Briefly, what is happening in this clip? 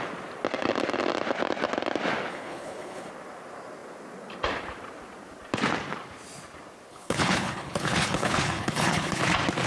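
Senatore Fireworks daytime fireworks display: aerial shells bursting in rapid volleys of sharp bangs and crackles.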